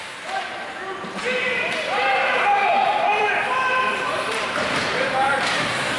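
Hockey spectators shouting and calling out together, many voices overlapping, which swell about a second in. There is a sharp knock near the end.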